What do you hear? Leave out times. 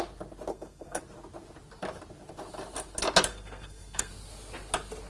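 Irregular small clicks and taps of hand-tool work: a 4mm Allen key working fixings out of a cylinder mower's casing, with screws and small metal parts set down on a wooden workbench.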